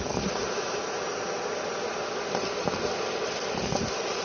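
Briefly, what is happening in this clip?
Dyson vacuum cleaner running steadily as its bare wand sucks up lint, hair and small beads from carpet.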